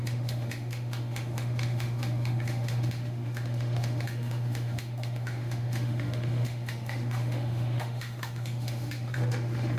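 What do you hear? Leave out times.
Fork clinking rapidly against a ceramic plate while raw eggs are beaten.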